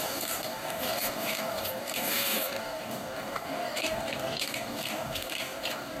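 A kitten crunching potato chips: faint, irregular crisp crunches coming in clusters.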